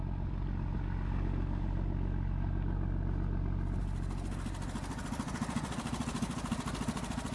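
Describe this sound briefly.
Fishing boat's engine running steadily.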